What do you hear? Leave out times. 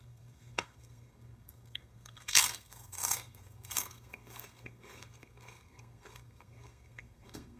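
Lay's potato chip crunched and chewed.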